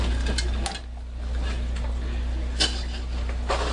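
Hands scooping and pressing potting soil into a plastic barrel planter: soft rustles and small scrapes, with two short louder scrapes a little under three seconds in and near the end.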